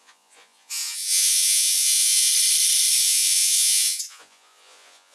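Electric power saw cutting through a wooden board: a loud, steady hissing run of about three seconds with a steady whine, starting about a second in and stopping shortly after four seconds in.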